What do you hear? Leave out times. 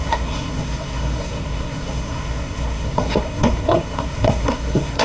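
Light clicks and taps of a metal TV mount bracket being handled and fitted against the back of a flat-screen TV.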